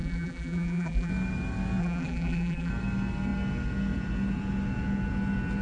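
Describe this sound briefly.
Rolls-Royce Tay 620-15 turbofan engines of a Fokker 70, heard from the cabin over the wing, spooling up to takeoff thrust for the takeoff roll.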